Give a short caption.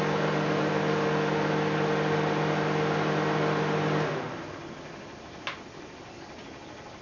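Microwave oven heating.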